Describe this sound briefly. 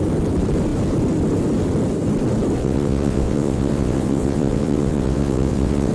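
A giant cylindrical firework fountain spraying sparks, its burn giving a steady, very loud rushing roar with a hiss on top and no separate bangs.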